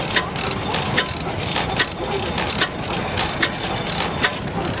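Old single-cylinder stationary engine running slowly, with a sharp click from its valve gear about once every 0.8 s over a steady low mechanical running noise.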